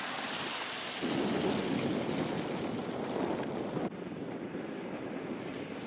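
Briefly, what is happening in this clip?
Off-road 4x4s, a Mitsubishi L200 pickup and a Nissan Patrol, driving over snow and mud: engine and tyre noise with wind buffeting the microphone.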